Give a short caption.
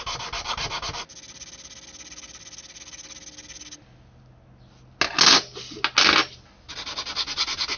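Hand sanding of rusty metal scale parts with a sandpaper sanding block.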